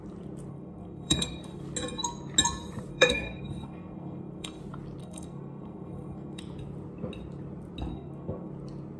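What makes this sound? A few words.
fork and plate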